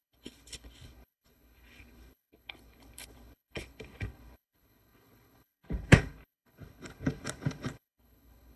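Small cosmetic items and their packaging being handled and set down in a drawer: light taps, rustles and clicks in short bursts, with one sharp click about six seconds in.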